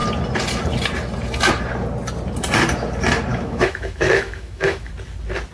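Someone chewing crunchy chips: a run of irregular crisp crunches that die away a little before the end.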